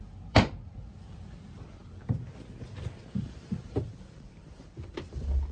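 A wooden cabin door clicks sharply once, about half a second in, followed by a run of softer knocks and thumps in a small wood-panelled room.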